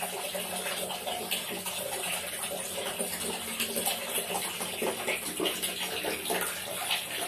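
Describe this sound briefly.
A stream of water pouring into a plastic bucket, a steady splashing and gurgling.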